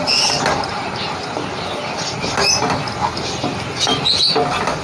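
Wooden spatula stirring a thick paste in a kadai, knocking and scraping against the pan. There are several sharp knocks, one right at the start, one just after, one in the middle and a quick cluster near the end.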